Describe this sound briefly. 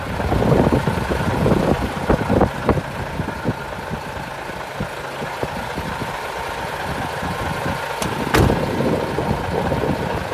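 Hino Profia heavy truck's diesel engine idling steadily.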